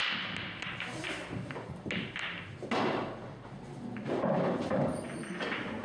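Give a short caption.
English pool break.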